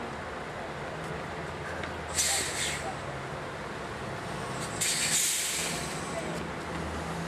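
Scania L113CRL buses' diesel engines idling steadily, with two short bursts of compressed-air hiss from the air brake system, one about two seconds in and a slightly longer one about four and a half seconds in.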